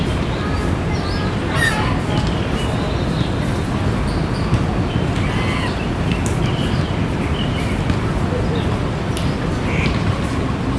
醉月湖, National Taiwan University - Goose calls and Birds sound
Chirp, Goose calls and Birds sound
Zoom H2n MS+XY